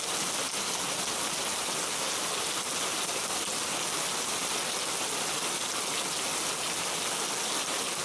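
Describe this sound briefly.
Steady rain falling: an even, unbroken hiss that does not let up.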